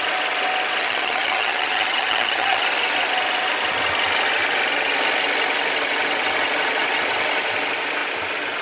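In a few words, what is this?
car engine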